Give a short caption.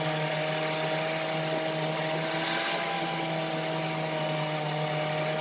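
A car running at highway speed, heard from inside the cabin: a steady droning hum with a whine over road hiss.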